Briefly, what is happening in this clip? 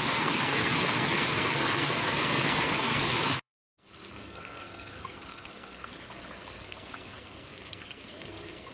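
Shallow stream rushing over a gravel bed, a loud, even rush of water.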